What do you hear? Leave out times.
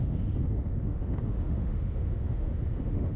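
Wind buffeting the camera microphone over the steady running of a Royal Enfield Interceptor 650's parallel-twin engine at cruising speed, with a constant low rumble of wind and road.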